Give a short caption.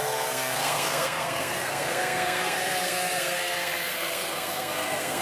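Several vintage racing go-kart engines running at high revs, their pitch rising and falling as the karts speed up and slow through the corners, with the mix changing abruptly a few times.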